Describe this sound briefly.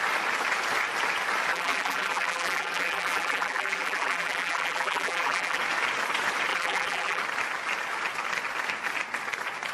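Audience applauding.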